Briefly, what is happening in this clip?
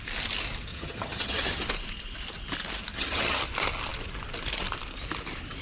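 Dry leaves and twigs rustling and crackling in uneven bursts.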